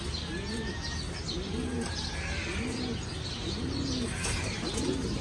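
Pigeons cooing, a low rising-and-falling coo repeated about once a second, with small birds chirping faintly higher up.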